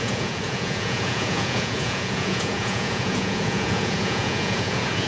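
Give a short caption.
Howrah–Mumbai Mail passenger coach running at speed: the steady rumble and rattle of the moving train, loud in the washbasin area of the coach.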